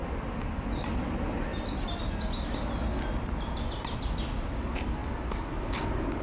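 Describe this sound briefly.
Tennis rally.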